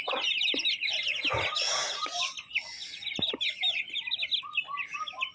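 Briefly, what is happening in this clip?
A flock of chickens foraging: young chicks cheeping almost without pause, with hens clucking now and then and scattered light clicks of pecking and scratching.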